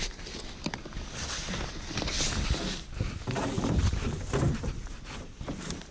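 Close handling noise: a nylon rain jacket and backpack straps rustling against the microphone, with irregular clicks and low thumps from the camera being moved.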